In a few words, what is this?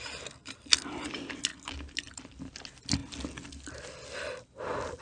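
chewing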